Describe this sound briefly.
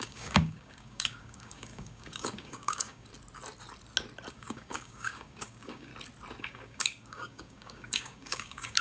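Close-miked eating of cooked snails.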